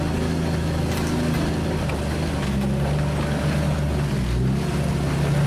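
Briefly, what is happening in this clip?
Jeep engine running steadily at low speed while the vehicle crawls along an off-road trail, heard from on board.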